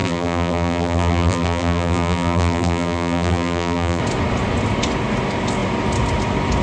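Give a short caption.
Steady rain with scattered sharp drip ticks.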